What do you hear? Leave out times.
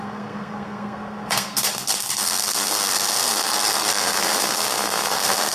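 A steady low hum.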